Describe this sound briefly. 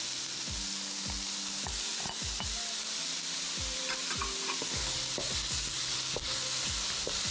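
Chopped red onion and minced garlic sizzling steadily in hot oil in a wide metal pan, stirred with a wooden spatula that clicks and scrapes against the pan.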